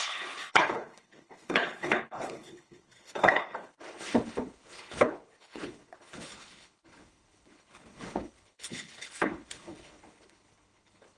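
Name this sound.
woodworking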